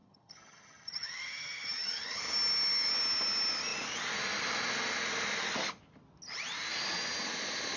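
Power drill running: its whine rises as the motor spins up, then holds steady. It stops briefly about five and a half seconds in, then spins up and runs again.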